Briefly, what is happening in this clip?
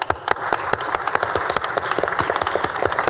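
A crowd applauding.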